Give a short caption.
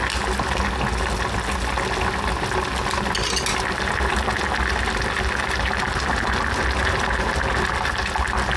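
A pot of kimchi stew boiling on the stove, a steady bubbling hiss.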